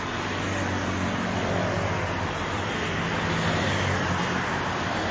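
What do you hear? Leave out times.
Steady traffic on a multi-lane toll road, cars and a bus passing at moderate speed: a continuous tyre and engine rumble, with single vehicles' engine hum rising and fading as they go by.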